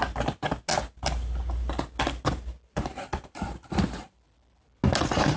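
Plastic snack-nut sachets rustling and crinkling as a hand rummages through them in a cardboard box: a run of quick, clicky rustles, a pause about four seconds in, then a short louder burst of rustling near the end.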